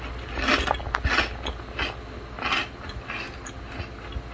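A mouthful of potato chips being bitten and chewed: a run of faint, irregular crunches, two or three a second.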